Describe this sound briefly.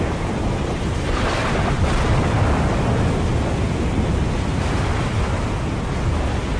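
Heavy, steady rain with thunder rumbling underneath.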